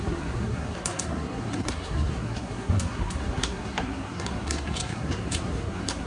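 Irregular light metallic clicks and ticks, about a dozen, from a wrench and Harley-Davidson shift-linkage hardware being handled and fitted, over a steady low hum.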